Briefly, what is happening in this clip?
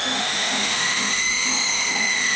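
E-flite Blade CX2 coaxial electric RC helicopter running and lifting off, with a steady high electric-motor whine and rotor noise.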